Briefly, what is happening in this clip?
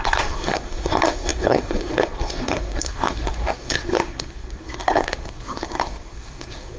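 Close-miked crunching and chewing of hard white sticks in the mouth.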